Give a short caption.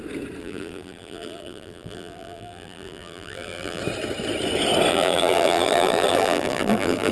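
Electric RC trucks running on sand.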